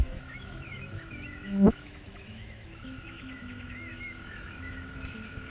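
A chorus of frogs calling in short, repeated low notes, with a steady high tone and scattered bird chirps above it. About one and a half seconds in there is one loud, short sound.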